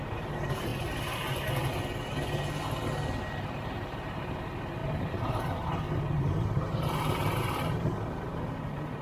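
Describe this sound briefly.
Snowmobile engine running at low speed with a steady low hum, with three short spells of hiss laid over it.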